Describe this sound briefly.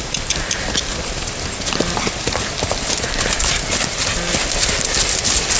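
Hoofbeats of a Welsh pony mare ridden across a grass arena.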